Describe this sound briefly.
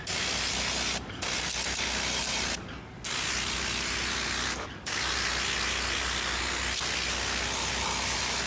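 Pressure washer jet hissing as it sprays the tracks of a 1:14-scale RC excavator, with the washer's motor humming underneath. Spray and hum stop briefly several times as the trigger is let go.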